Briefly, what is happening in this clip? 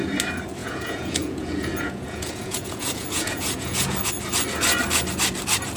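Carrots being grated by hand on a grater.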